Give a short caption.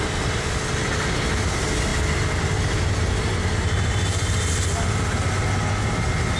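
Volts 3 HP, 160 bar electric high-pressure washer running steadily, its pump driving a jet of foam out of a foam cannon, with street traffic and occasional horn toots around it.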